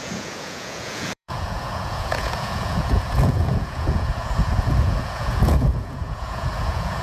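Hurricane-force wind buffeting the microphone in gusts, a loud, fluctuating rumble over a rushing roar. The sound cuts out for an instant about one and a half seconds in, then the gusts come back harder.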